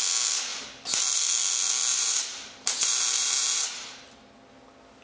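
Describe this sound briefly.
MIG welder laying short welds on the steel floor patch panel of a 1961 VW Bus.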